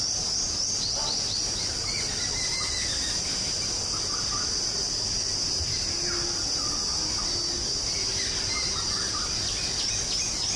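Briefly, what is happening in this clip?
Outdoor garden ambience.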